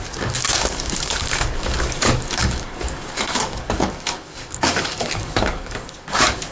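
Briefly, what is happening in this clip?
A shrink-wrapped Bowman's Best trading-card box being opened by hand: plastic wrap crinkling and tearing, with the cardboard box and cards rustling in irregular crackles.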